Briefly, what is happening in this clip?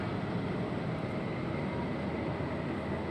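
Steady road and engine noise of a car cruising on a highway, heard from inside the cabin.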